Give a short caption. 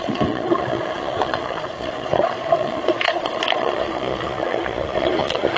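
Muffled sound heard from under water in a swimming pool during an underwater hockey game: a steady rush of water and bubbles from the swimmers, with many short sharp clicks and knocks.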